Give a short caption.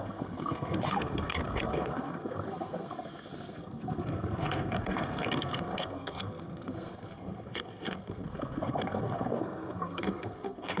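Muffled underwater noise heard through a camera's waterproof housing: a scuba diver's regulator breathing.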